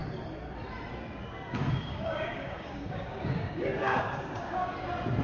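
Volleyball rally in a gym: a ball struck by hands and arms several times, about every two seconds, each hit a sharp slap that echoes in the hall, with players' voices calling in between.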